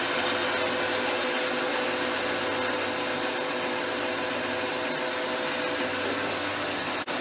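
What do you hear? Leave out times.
Dean Smith & Grace 1307 gear-head lathe running under power with its power cross-feed engaged: a steady mechanical hum with several steady tones from the gears.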